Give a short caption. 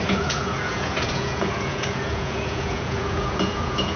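A metal cooking utensil clinking and scraping against a pan as food is stirred, over a light sizzle of frying.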